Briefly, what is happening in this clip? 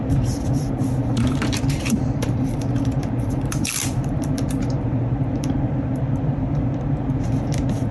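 Stationery and paper handling while a paperback is annotated: faint scratching and rustling.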